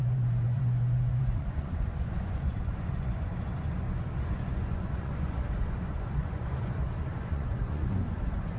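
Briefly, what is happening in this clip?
1990 Ford Mustang GT's 5.0-litre V8 and road noise heard from inside the cabin while driving.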